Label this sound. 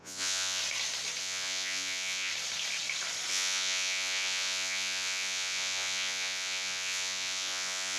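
frying onions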